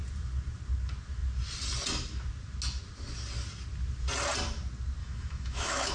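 Short scratchy strokes and rubbing of a marker drawing layout lines on a bare steel plate along a steel straightedge bar. There are four strokes over the last five seconds, with a sharp click after the first.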